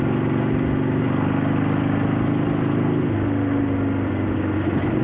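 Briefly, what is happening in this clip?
1965 Harley-Davidson XLCH Sportster's 883 cc Ironhead V-twin running on the road, its pitch climbing slowly and dropping several times with changes of speed, with the valves clacking.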